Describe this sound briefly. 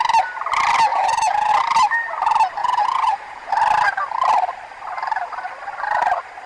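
A large flock of sandhill cranes calling.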